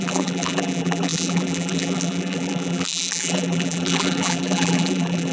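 Scattered small clicks and taps of wires and crimp terminals being handled against solid-state relays and a sheet-metal toaster-oven chassis, with a louder cluster of clicks about three seconds in.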